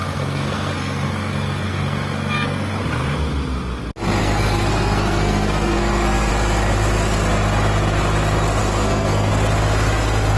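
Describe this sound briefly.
Sonalika DI 50 RX tractor diesel engines running steadily while one tractor tows another, which is hitched to a loaded trolley, by a chain.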